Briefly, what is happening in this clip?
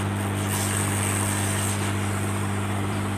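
Hot air gun blowing steadily with a low hum and airflow hiss as it heats solder to fit a small diode onto a TV panel's circuit board.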